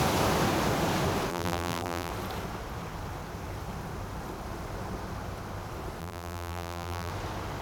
南灣頭, Bali Dist., New Taipei Cit - the waves
the waves, traffic sound
Sony PCM D50
New Taipei City, Taiwan